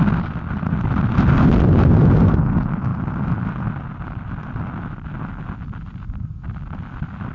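Wind buffeting the microphone of a helmet-mounted camera on a moving bicycle: low rumbling gusts swell at the start and again about one and a half to two and a half seconds in, then ease to a steadier rush.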